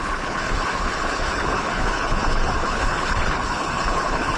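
Big sea waves surging and washing over the rocky shore, with wind rumbling on the microphone.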